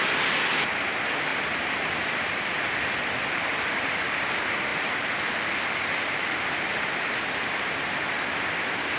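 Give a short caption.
Rain falling steadily, a dense even hiss.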